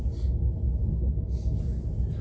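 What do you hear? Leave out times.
ES2G electric train running, heard from inside the passenger car as a steady low rumble, with a few brief clicks and knocks over it.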